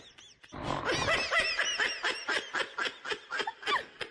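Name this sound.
laughter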